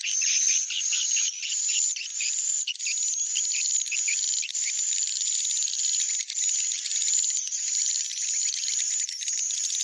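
Recorded swiftlet lure sound played for a swiftlet house: a call ('panggil') track mixed in stereo with a roosting ('inap') track. It is dense, rapid chirping and twittering over a steady high trill.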